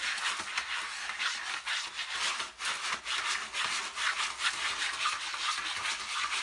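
Cat digging in a litter box of dry pellet litter: quick, repeated scratching strokes of its paws raking through the pellets and scraping the plastic tray, several strokes a second.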